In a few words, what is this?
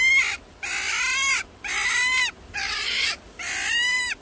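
animal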